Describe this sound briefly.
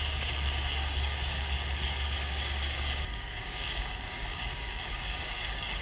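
Homemade RC Swaraj toy tractor's electric motor and gearbox whirring steadily as it drags the weighted pulling sled back.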